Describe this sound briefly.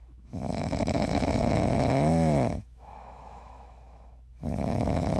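French bulldog snoring in its sleep.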